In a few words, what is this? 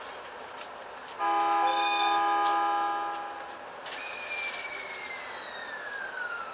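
train horn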